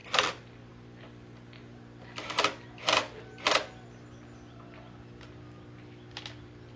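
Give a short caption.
Sharp metal clinks and taps of a hand tool working bolts on a single-cylinder diesel engine's block.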